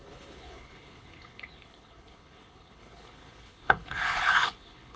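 Chef's knife slicing through an orange on a wooden cutting board: a sharp click about three and a half seconds in, then a brief rasping cut through the peel and flesh, followed by a couple of soft knocks near the end.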